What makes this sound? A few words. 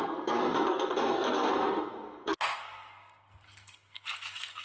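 marbles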